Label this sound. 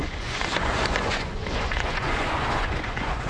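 skiing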